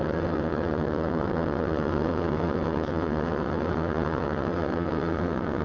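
Drilling rig machinery running steadily: a loud, unbroken engine drone with a constant hum.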